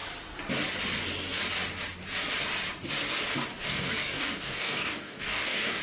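Paint roller loaded with wet paint rolled back and forth over a wall, a rhythmic sticky hiss in repeated strokes of about a second each, starting about half a second in.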